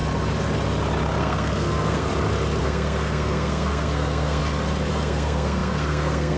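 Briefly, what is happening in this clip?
Excavator's diesel engine running steadily with hydraulic work noise.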